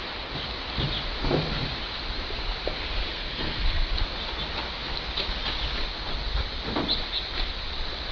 橋仔村, Beigan Township - Greet
Small village, Greet